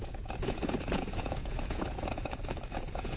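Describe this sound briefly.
Bicycle ridden over a bumpy mown hay field: a steady rumble from the tyres over rough ground, full of rattles and knocks from the loaded bike, with wind buffeting the bike-mounted microphone.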